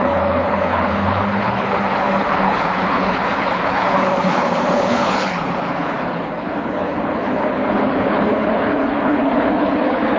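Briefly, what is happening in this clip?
Honda car engines running hard, echoing through a road tunnel as a steady loud drone.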